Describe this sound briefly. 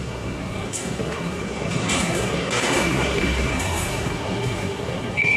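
Clunks, knocks and rattles of a motor scooter being handled and pushed off its stand.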